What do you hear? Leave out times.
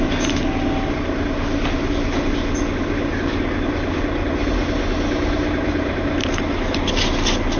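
Mercedes-Benz Citaro Facelift city bus running with a steady low engine drone.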